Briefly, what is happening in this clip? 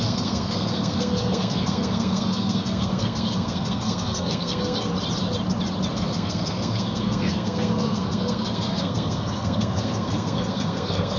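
Swallows and house martins twittering over a pond, against a steady low hum of distant traffic.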